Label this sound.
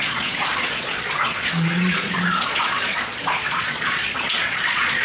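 shower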